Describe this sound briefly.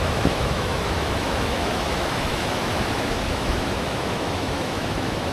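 Steady rush of water from a mountain valley stream and its falls.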